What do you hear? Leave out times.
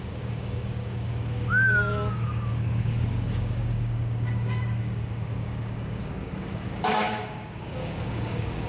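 Honda Civic engines idling and creeping past at low speed, a steady low exhaust drone.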